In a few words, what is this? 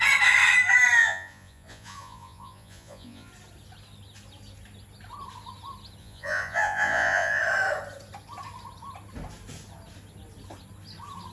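chicken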